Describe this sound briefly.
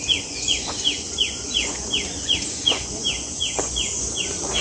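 Rural outdoor morning ambience.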